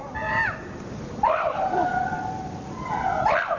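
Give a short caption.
Chimpanzees calling and shrieking almost without pause, several voices overlapping.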